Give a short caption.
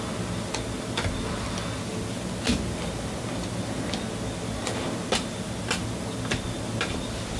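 Baseball cards being sorted by hand: scattered soft clicks and taps as cards are flicked through and set down.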